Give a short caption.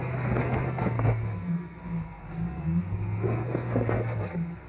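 Jeep Grand Cherokee WJ engine working a steep rock crawl on 42-inch tires.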